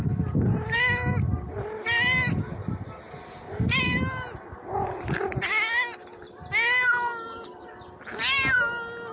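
Domestic cat meowing repeatedly, about six separate meows, each rising then falling in pitch, with low thumps near the start.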